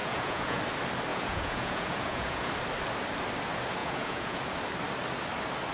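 A steady, even hiss with no distinct events, and a faint low bump about one and a half seconds in.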